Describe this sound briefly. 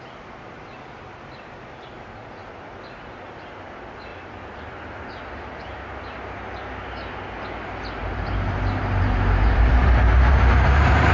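NJ Transit passenger train led by a diesel locomotive approaching and passing, its rumble growing steadily louder.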